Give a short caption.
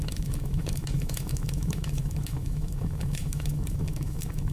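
Open fire burning: a steady low rumble with frequent sharp crackles and pops scattered at irregular intervals.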